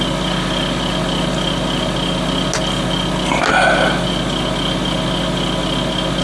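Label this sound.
plastic parts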